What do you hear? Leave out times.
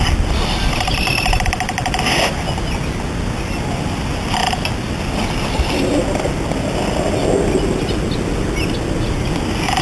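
Fly reel clicking in quick rattling runs as line is worked off or onto it.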